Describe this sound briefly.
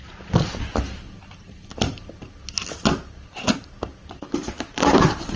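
Multitool knife blade slitting the packing tape on a cardboard box and the box being pulled open: a run of scratchy rips, cardboard crunches and small knocks.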